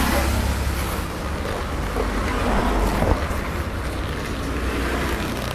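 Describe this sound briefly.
Industrial sewing machine with an under-table motor humming steadily.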